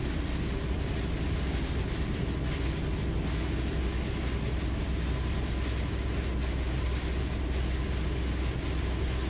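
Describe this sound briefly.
Steady noise inside a vehicle driving through heavy rain: a deep rumble of engine and tyres on the wet highway under an even hiss of rain and road spray.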